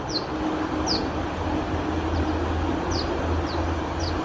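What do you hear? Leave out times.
Shallow mountain river rushing over rocks in a steady wash.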